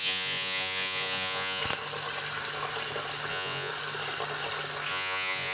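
Kitchen tap running, its stream pouring into a rice cooker's inner pot of rice and water to rinse the rice. The water comes on about a third of half a second in and runs steadily, with a brief louder burst just before the end.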